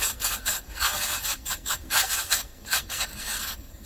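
Small paintbrush swishing and scratching against a foam tray palette as paint is mixed, in quick repeated strokes, several a second.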